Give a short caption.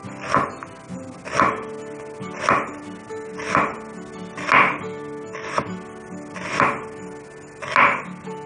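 Kitchen knife slicing a red onion on a wooden cutting board.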